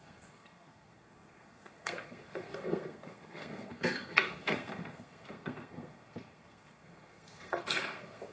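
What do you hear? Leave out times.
Scattered clicks and knocks of a large plastic oil-transfer syringe and its hose being handled against metal parts in the engine bay while gear oil is pumped into the front differential.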